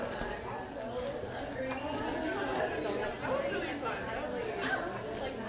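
Indistinct background chatter of several women's voices talking over one another, with no single clear speaker.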